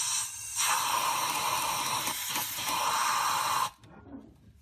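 Compressed-air blow gun with a long-reach nozzle hissing as it blows out a spark plug well, with a brief let-up about half a second in. It cuts off suddenly near the end.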